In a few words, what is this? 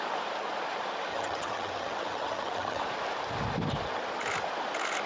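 ambience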